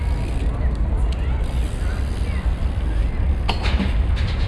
köln, mediapark, bridge - bmx bikers practising
BMX bikers jumping up and down on a metal railing (binaural, use headphones!)
Köln, Deutschland, October 2010